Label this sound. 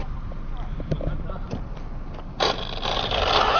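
RC car motor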